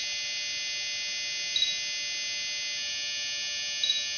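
Futaba T8FG radio transmitter giving three short high beeps about two seconds apart as its knob is turned; the beep signals that the knob is at its neutral position. A steady high-pitched electrical buzz runs underneath.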